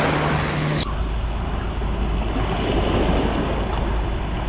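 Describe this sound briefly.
Wind buffeting an action camera's microphone over small waves lapping at a pebble shore, a steady rushing noise.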